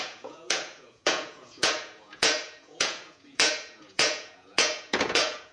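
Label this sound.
hammer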